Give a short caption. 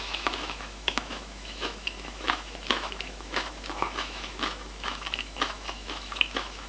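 Close-up crunching and chewing of a mouthful of Takis rolled tortilla chips.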